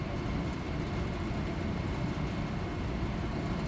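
Steady low rumble of the crane truck's engine running while it holds a condensing unit on the hook, with no break or change in pitch.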